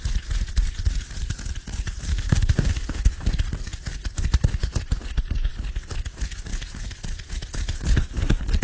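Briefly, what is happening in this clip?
Bare hands rubbing and cupping together right up against a microphone, making a fast, dense dry crackle mixed with deep thuds from the close mic.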